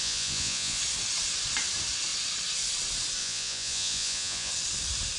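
Chopped tomatoes sizzling with a steady hiss in hot oil and onion-spice masala in a non-stick pan, while a wooden spatula stirs and scrapes, giving soft low knocks.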